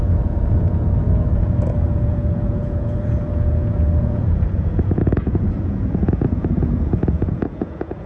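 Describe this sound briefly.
Town-centre road traffic.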